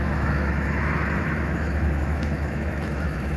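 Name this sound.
rumble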